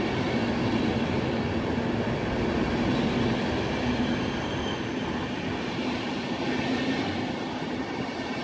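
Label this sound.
passenger train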